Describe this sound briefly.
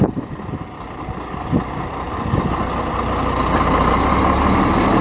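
Caterpillar six-cylinder turbo diesel of a large applicator truck running under power.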